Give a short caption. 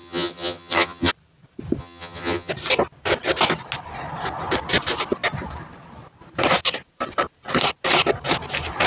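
Kitchen knife cutting a carrot on a plastic chopping board: irregular sharp taps of the blade striking the board, with softer scraping between them.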